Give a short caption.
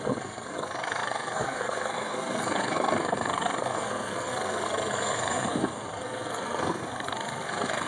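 Rescue helicopter hovering close overhead: a steady rotor and engine noise with a faint high whine, broken by a few brief knocks.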